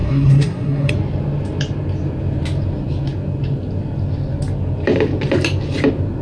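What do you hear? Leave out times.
Close-up sounds of eating rice and fish by hand: wet squishes and short clicks of chewing and lip-smacking, with fingers pressing and scooping rice in a ceramic bowl, over a low steady hum.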